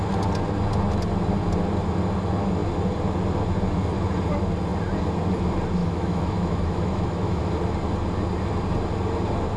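Beechcraft King Air F90's twin Pratt & Whitney PT6A turboprop engines and propellers running steadily with a low hum, heard from inside the cockpit.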